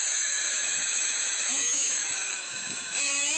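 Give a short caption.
Small nitro engine of a Traxxas Revo RC monster truck revving, a high-pitched whine that sweeps up and down over and over. Long full-throttle stretches are broken by short drops off the throttle.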